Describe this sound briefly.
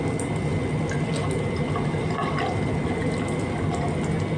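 Bathroom sink faucet running steadily into the basin. Scattered small splashes and clicks come through as hands are washed under the stream.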